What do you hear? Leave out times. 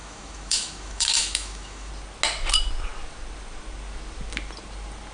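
Screw cap of a glass wine bottle being twisted open: a few sharp clicks and cracks as the cap's seal breaks.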